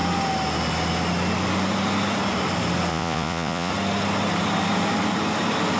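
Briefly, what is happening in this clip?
Off-road 4x4 engine running steadily under load, its pitch drifting up and down a little. A higher, wavering whine comes and goes above it several times.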